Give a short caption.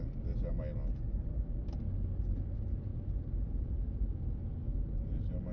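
Steady low rumble of a car driving along a paved road, heard from inside the cabin: engine and tyre noise.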